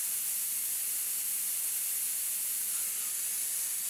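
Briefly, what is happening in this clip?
Steady hiss of coolant spraying over the cutting zone of an automatic lathe as it grooves and parts off brass bar stock.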